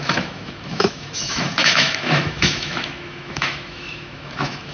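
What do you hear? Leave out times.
Stiff brown kraft wrapping paper on a large cardboard box rustling and crackling as it is pulled and cut with scissors.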